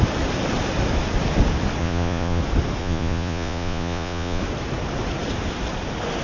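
Sea surf washing on a beach, a steady rushing with wind buffeting the microphone in uneven low gusts.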